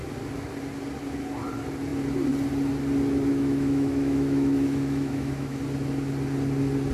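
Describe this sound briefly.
Steady motor hum that grows slowly louder.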